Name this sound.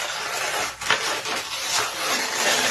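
paper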